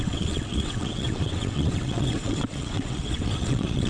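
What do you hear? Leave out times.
Fishing boat's engine running steadily, with wind noise on the microphone.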